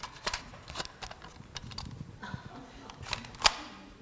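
Small plastic clicks and knocks from a red plastic toy viewer being handled, with a sharp click near the end, the loudest sound.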